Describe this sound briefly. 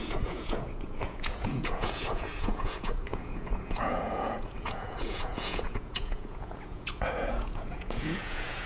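Close-miked mukbang eating sounds: chewing and mouth noises, with frequent sharp clicks of chopsticks and a spoon against a metal pot and bowls.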